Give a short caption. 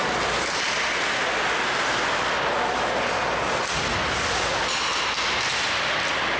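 Steady, loud rushing ambience of an ice hockey rink during play, with faint voices in it.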